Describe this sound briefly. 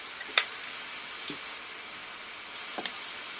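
Handling of a Nissan Qashqai J10's plastic tailgate handle trim strip: about five short, sharp plastic clicks and taps from the strip and its clips.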